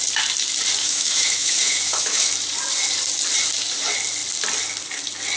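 Sprouted black gram sizzling as it fries in a little hot oil in a non-stick wok, with a steady hiss and occasional short clicks and scrapes of a spatula stirring the grains against the pan.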